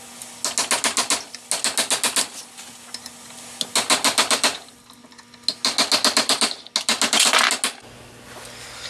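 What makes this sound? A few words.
metal tapping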